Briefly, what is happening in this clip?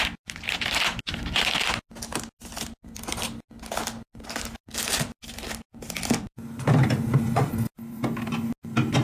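Snack pouches, drink cans and yogurt cups being set into clear plastic organizer bins and onto a fridge shelf: a fast, uneven run of plastic clicks, taps and packaging crinkles, broken into short snippets.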